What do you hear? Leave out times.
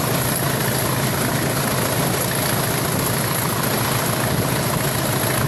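English Electric Class 20 diesel locomotive working hard under full power, its eight-cylinder turbocharged engine running at a steady heavy beat, heard from the cab window with wind and track noise rushing past. A steady high whistle sits above the engine.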